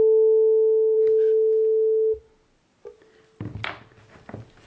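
A 440 Hz tuning fork on a wooden resonator box rings as a loud, steady pure tone with a faint higher overtone, then stops abruptly a little over two seconds in as it is damped by hand. About a second later a much fainter tone at the same pitch sounds, with a few soft rustles.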